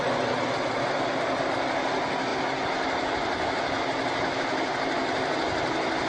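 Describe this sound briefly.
A 60-spindle horizontal hydraulic drilling machine running on a steel scaffolding tube, a loud steady machine noise with a faint high whine.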